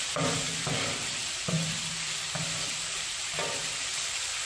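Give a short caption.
Chicken and peppers sizzling on a Pit Boss flat-top gas griddle, with a wooden spatula scraping and pushing the food across the cooking plate in a few short strokes.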